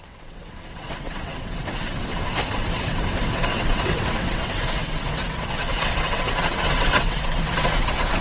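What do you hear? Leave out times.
Steady, noisy outdoor ambience in open desert.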